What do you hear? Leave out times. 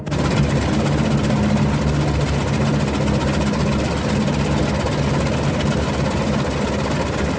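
Radial piston engines of propeller fighter planes running on the ground at idle and taxi, a steady pulsing rumble.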